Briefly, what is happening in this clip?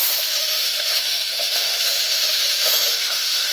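Small motor of a homemade wooden toy tractor running steadily with its belt drive, a continuous hissing whir.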